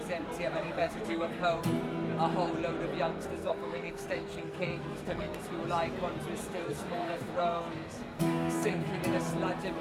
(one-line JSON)
{"title": "Rue Sibie - Bar de Maraîchers", "date": "2011-10-21 12:09:00", "description": "A Band of Buriers / hapenning N°1 / Part 7", "latitude": "43.30", "longitude": "5.39", "altitude": "53", "timezone": "Europe/Paris"}